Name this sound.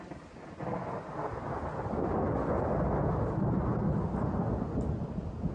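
thunder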